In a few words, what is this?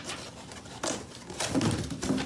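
plastic wrap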